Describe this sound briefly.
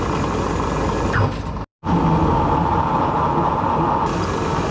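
Manual milling machine running, drilling holes in metal.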